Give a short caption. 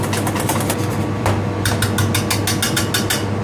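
Wire whisk whipping cream in a stainless steel bowl.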